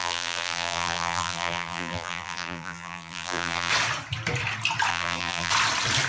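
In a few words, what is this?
bathtub water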